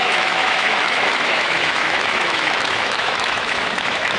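Audience applauding, the applause slowly dying away.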